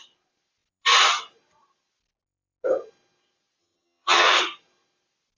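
A man breathing close to the microphone: four short breaths with silence between them, the second and fourth the loudest.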